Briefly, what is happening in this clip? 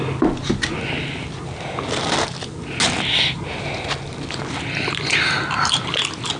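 People biting into and chewing crunchy breaded fried chicken fingers, with many short crisp crunches close to the microphone.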